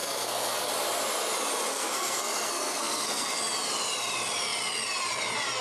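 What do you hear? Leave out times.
DeWalt DW745 10-inch jobsite table saw's universal motor running free with no load, its blade lowered below the table.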